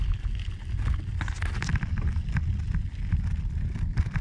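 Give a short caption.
Wind buffeting the microphone in a steady low rumble while riding along a gravel trail, with the tyres crunching and crackling over the gravel.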